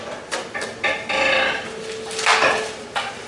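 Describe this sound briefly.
Hand-skinning a hanging deer: irregular clinks, knocks and short scrapes as the knife works and the hide is pulled down the carcass, with the hanging frame clinking now and then.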